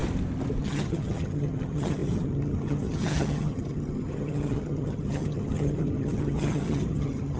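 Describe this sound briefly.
Steady wind buffeting the microphone over the wash of choppy river water around the boat, with a faint low hum that comes and goes.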